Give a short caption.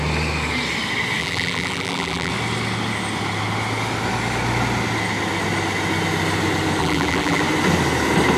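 Mack LE garbage truck's diesel engine running while its automated side-loader arm dumps a cart.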